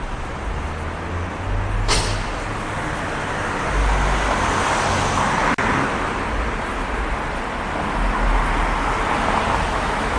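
City street traffic: a steady low rumble of cars on the road, with a vehicle passing in the middle. A single sharp click comes about one and a half seconds in.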